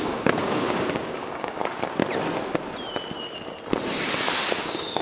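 Fireworks going off: a rapid string of sharp bangs and crackles over a hiss, with a high whistle from about three seconds in. The sound cuts off suddenly near the end.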